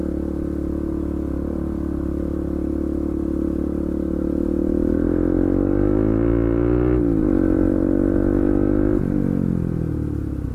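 Bajaj Pulsar NS200's single-cylinder engine running loud through an exhaust with its dB killer removed. It holds a steady pitch, then revs up about halfway through with a quick drop in pitch at a gear change, and falls away as the throttle closes near the end.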